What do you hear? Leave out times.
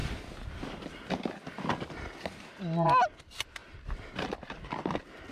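Rustling and scraping of a layout blind's fabric cover and stubble grass as a hunter settles in and pulls the cover over.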